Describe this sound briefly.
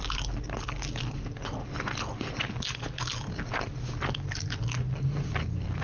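Close-miked chewing and biting of a mouthful of chicken fajitas and rice: many short, irregular clicks over a low steady hum.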